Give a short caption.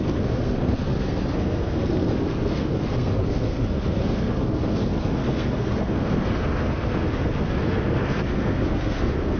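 Tesla Model Y Long Range electric car driving: a steady, loud low rush of tyre and wind noise.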